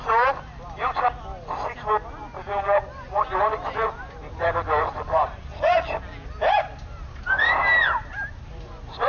Burniston, UK - Falconry display ... Burniston and District Show ...
Smudge the American barn owl ... falconer with radio mic through the PA system ... lavalier mics clipped to baseball cap ... warm sunny morning ...
29 August 2016, 11:15